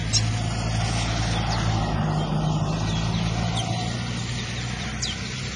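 A motor vehicle's engine runs nearby with a steady low hum that fades after about four and a half seconds. A few short, high chirps from small birds are heard over it.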